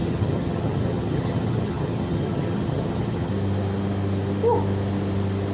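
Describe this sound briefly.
Steady mechanical hum of commercial kitchen refrigerators and extraction equipment, with scattered short knocks and clicks of doors and equipment being handled.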